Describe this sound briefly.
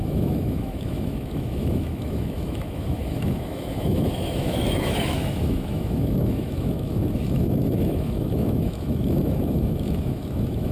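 Wind buffeting the microphone of a camera carried on a moving bicycle: a continuous low rumble that gusts up and down.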